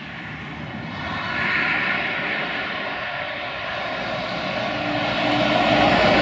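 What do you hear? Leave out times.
Heavy diesel lorries and cars passing on a road one after another, their engines and tyres swelling and fading.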